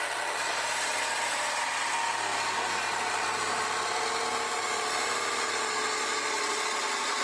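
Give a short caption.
Electric power tool running steadily.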